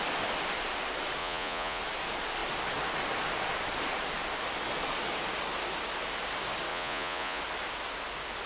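Ocean surf: a steady, even wash of waves with no separate breakers standing out.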